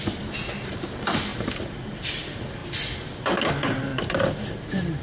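A foam interlocking mat being slid and laid over the front of the engine bay: several brief scraping swishes, then a cluster of knocks and clatter about three and a half seconds in.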